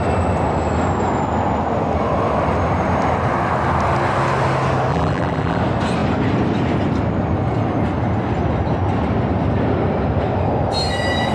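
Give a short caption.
BNSF double-stack intermodal freight train rolling past close by: a steady rumble and clatter of wheels on rail, with a thin high wheel squeal held for long stretches and slowly falling in pitch.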